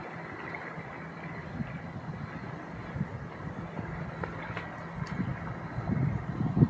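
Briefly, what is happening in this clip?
Wind buffeting the microphone.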